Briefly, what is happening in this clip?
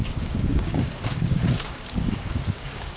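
Wind buffeting the camcorder's microphone in uneven low gusts, with a few light knocks among it.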